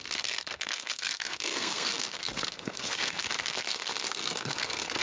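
Plastic wrapping of a French military ration pack crinkling and rustling as it is unpacked by hand, a dense run of small crackles throughout.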